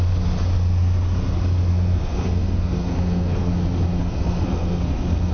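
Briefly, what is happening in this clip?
Seaplane's propeller engines droning, heard inside the passenger cabin as the floatplane descends low over the water to land.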